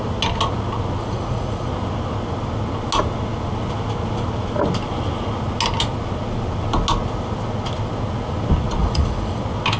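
Scattered metallic clicks and taps of a steel hex key working socket-head cap screws in steel parts held in a vise, irregular and a second or so apart, with the sharpest click about a third of the way through.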